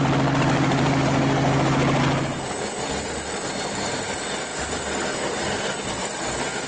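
Helicopters running: first a small helicopter on the ground with its rotor turning and a steady droning hum. About two and a half seconds in, the sound switches abruptly to a helicopter hovering, a rushing rotor noise with a thin, high steady whine over it.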